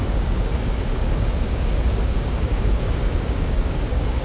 Nordhafen, Wedding, Berlin - river Panke weir
artificial waterfall at a weir of river Panke creates a deep drone
(SD702, DPA4060)